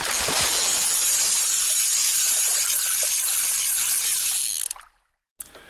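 A steady rushing noise, even and hissy, with a faint click or two, that starts abruptly and dies away about four and a half seconds in.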